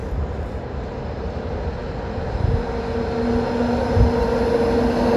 Soundscapes > Urban
A tram passing the recorder in a roundabout. The sound of the tram can be heard. Recorded on a Samsung Galaxy A54 5G. The recording was made during a windy and rainy afternoon in Tampere.